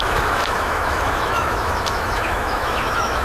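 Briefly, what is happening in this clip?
Small birds chirping now and then over a steady outdoor hiss.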